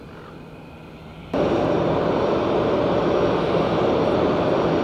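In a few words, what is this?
jet engine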